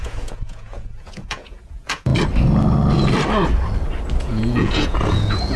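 Wolves growling. The low growl cuts in suddenly about two seconds in, after a quiet stretch with a few clicks, and a second growl comes about four and a half seconds in. A thin high whistle runs under it near the end.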